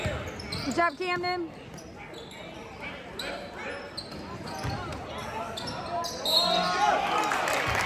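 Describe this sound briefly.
A basketball being dribbled and bouncing on a gym's hardwood court, with players' and spectators' voices echoing in the large hall.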